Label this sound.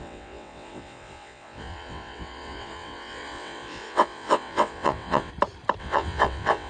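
knife chopping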